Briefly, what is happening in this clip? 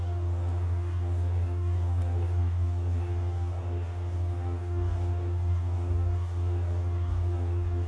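A steady low hum with a few constant tones over it, unchanging throughout.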